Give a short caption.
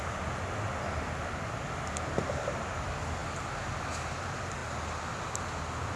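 Steady low rumble of outdoor background noise, with a couple of faint ticks.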